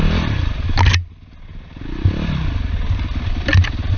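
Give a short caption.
Dirt bike engine running down a rough trail, revving up and down, with sharp knocks and clatter from the bike over the ground.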